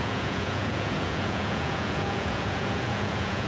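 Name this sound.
background noise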